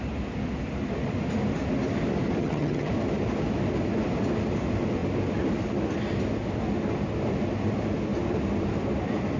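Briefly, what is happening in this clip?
Yokohama Municipal Subway 4000 series train with Mitsubishi hybrid SiC-VVVF drive running through a tunnel, heard from inside the car: a steady rumble of wheels and running gear.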